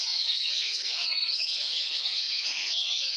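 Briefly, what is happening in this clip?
Many caged oriental magpie-robins (kacer) singing over one another in a dense, unbroken chorus of quick chirps, trills and whistles.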